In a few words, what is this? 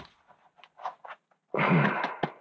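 mold tapping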